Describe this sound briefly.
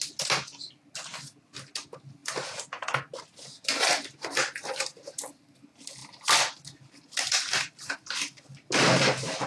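Trading card box and pack being opened and the cards handled: irregular rustling, crinkling and clicks of cardboard, wrapper and card stock, in quick short bursts of uneven loudness.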